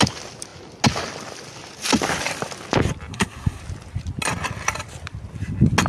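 Mattock blade striking and digging into packed dirt, a string of sharp thuds roughly a second apart, irregular in strength.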